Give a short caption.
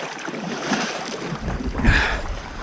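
Water splashing and sloshing in uneven bursts as someone wades through a shallow, rocky stream.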